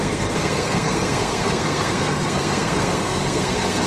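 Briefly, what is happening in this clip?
Cessna 172 in flight, heard from inside the cabin: the steady drone of its piston engine and propeller over loud wind noise.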